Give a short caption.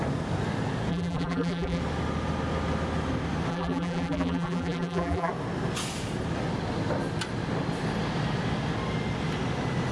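Heavy diesel engines of a log loader and a log truck running steadily while the loader's grapple lifts a full load of logs off the truck, with a whine that slowly rises and falls in pitch as the machine works.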